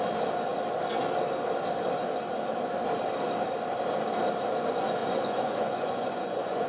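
Probat two-barrel sample coffee roaster running steadily: the drum motor and fan give an even hum with a constant whine, while a charge of green coffee roasts through the drying stage. A brief click about a second in.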